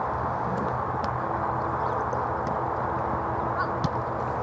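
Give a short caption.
Football match sound from the touchline.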